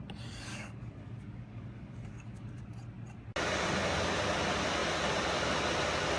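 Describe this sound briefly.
A hand file rasping along the edge of an aluminium plate in a series of separate strokes.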